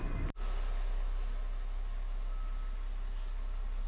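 Kenworth dump truck's diesel engine running steadily, a low rumble heard from inside the cab. The sound breaks off for an instant about half a second in.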